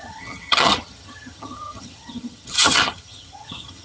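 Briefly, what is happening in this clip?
Handling noises from hand work on small carved wooden toy parts.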